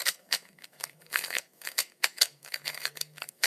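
Yan3 speed cube being turned quickly by hand for its first turns: a fast, irregular run of plastic clicks and scrapes. The turning sounds very dry, although lube is visible inside the cube.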